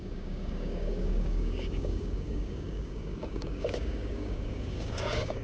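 Wind rumble on the microphone over the rolling of a Bench Wheel electric longboard's wheels on asphalt. Near the end the board brakes quickly to a stop under its twin motors' regenerative braking, with a short hiss about five seconds in.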